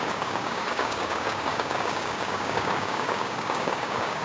Moderate rain, Next to open window, Short, -23LUFS
Recorded in Budapest (Hungary) with a Zoom H1.
distant, field-recording, lightning, nature, thunder-storm, thunderstorm, window